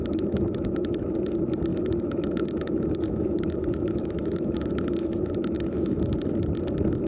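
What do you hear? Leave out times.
Steady riding noise from a camera mounted on a road bike: tyres rolling on asphalt and the running bike, with a constant hum.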